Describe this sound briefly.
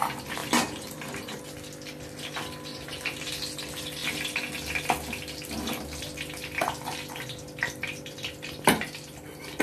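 Hot mustard oil sizzling and crackling in a kadai over a gas flame as fried fish-head pieces are taken out, with scattered pops and a few sharper clicks and knocks of a spatula against the pan.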